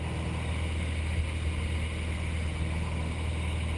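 Small single-engine plane's engine and propeller droning steadily, heard inside the cabin with the rush of air around it. A brief knock sounds just after the start.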